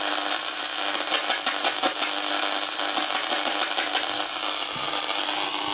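Knife tapping and scraping on the electret microphone of a home-made walnut-shell radio transmitter, heard through a portable AM radio receiver as loud hissing, crackling noise with many quick clicks over a steady low hum.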